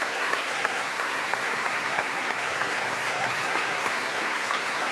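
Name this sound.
applause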